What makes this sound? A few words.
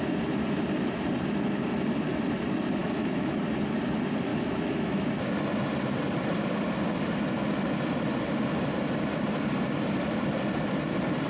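rumble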